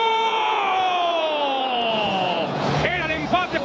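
A football commentator's long drawn-out goal shout, one held cry of nearly three seconds that falls slowly in pitch and wavers near its end before he goes back to talking.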